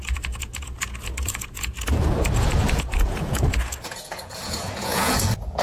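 Handling and rustling noises: a run of quick light clicks, then fabric rustling as bedding is moved. Near the end comes a rising swish as a curtain is drawn open.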